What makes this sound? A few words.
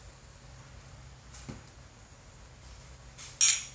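glass clink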